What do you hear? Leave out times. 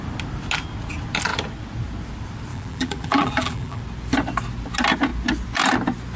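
Irregular clicks, taps and rubbing from hands handling a car's engine control unit and its plastic wiring connectors, with a few dull thumps.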